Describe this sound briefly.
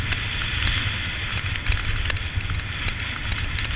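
Mountain bike riding fast over a bumpy grass track, heard from an action camera on the rider: wind on the microphone, a constant low rumble from the ground, and the bike's frequent rattles and clicks.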